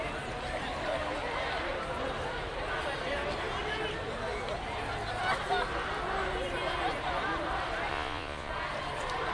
Luis Moya, Centro Histórico de la Cdad. de México, Centro, Cuauhtémoc, Ciudad de México, CDMX, Mexiko - Boys Scouts Parade
Working on our (O+A) installation "Resonating Mexico City we encountered a Boy Scouts Parade next to our venue at Laboratorio Arte Alameda